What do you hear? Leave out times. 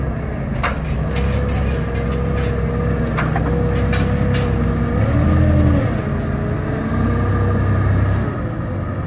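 Propane-fuelled forklift engine running, its pitch rising and falling as it manoeuvres.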